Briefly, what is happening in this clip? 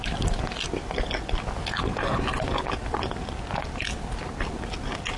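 Close-miked chewing of soft bread filled with purple sweet potato, mochi and cheese: an irregular run of small sticky mouth clicks and smacks.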